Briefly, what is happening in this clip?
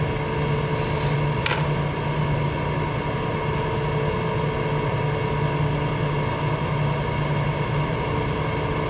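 A steady machine hum with several fixed tones. It is broken by a few sharp skateboard clacks.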